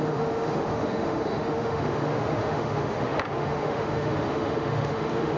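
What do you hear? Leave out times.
Steady hum and whir of running commercial frozen-dessert machinery: a twin-bowl slush machine and a soft-serve ice cream machine freezing their mixes, with a constant hum tone over a low pulsing.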